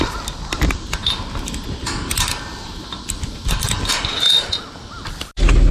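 Irregular clicks and knocks from a handheld camera being carried and handled outdoors. About five seconds in, the sound cuts suddenly to a loud, steady low hum.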